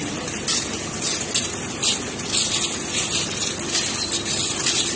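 Concrete mixer running steadily, with irregular scrapes and crunches of shovels digging into sand and crushed stone.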